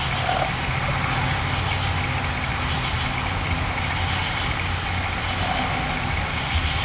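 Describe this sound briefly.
Evening chorus of crickets.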